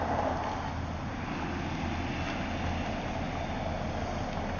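Gas drilling rig machinery running steadily, heard as an even low drone under outdoor rumble.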